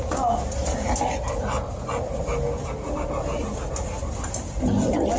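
A large bully-breed dog panting as it moves about, with a louder stretch of sound near the end.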